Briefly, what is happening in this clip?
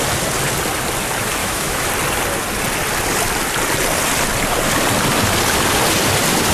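Sea waves breaking and washing over volcanic shore rocks.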